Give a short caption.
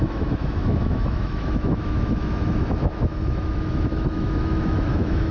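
Vehicle driving on a paved road, heard from on board the Land Rover Defender: steady engine and tyre rumble with a faint tone rising slowly.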